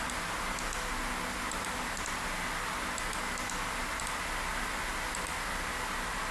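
Computer mouse clicking: about eight quick double clicks, irregularly spaced, over a steady hum and hiss.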